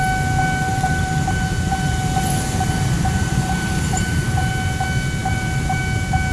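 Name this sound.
crossing signal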